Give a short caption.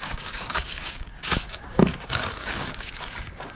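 Paper bags and a plastic bag rustling and crinkling in irregular crackles as dried fish is wrapped by hand.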